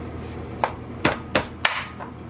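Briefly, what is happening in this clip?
Large kitchen knife chopping peeled taro root on a wooden cutting board: sharp knocks of the blade striking the board.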